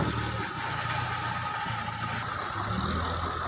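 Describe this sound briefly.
Diesel lorry engine idling steadily.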